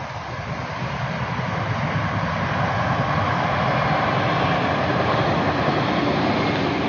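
ÖBB Talent electric multiple unit passing close by, the rush of its wheels on the rails growing steadily louder as it approaches, with a faint steady whine from the train rising in the second half.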